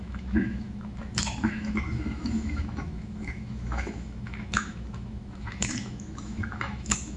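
Close-up faint chewing of a mouthful of soft mini donut, mouth closed, with scattered wet smacks and sticky mouth clicks at irregular intervals.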